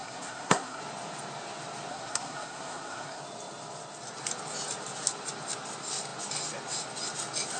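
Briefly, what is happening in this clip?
A kitchen knife scraping along the skin of a small whole fish on a cutting board, in many quick rasping strokes.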